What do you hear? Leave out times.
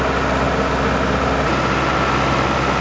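John Deere compact tractor's diesel engine running steadily under load, driving a PTO-powered soil conditioner whose rotor churns through dirt.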